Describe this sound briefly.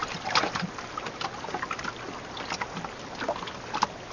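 Lake water lapping gently at the shore, with irregular small splashes and clicks.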